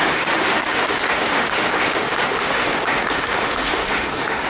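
Audience applauding: many hands clapping in a steady wash, easing off slightly near the end.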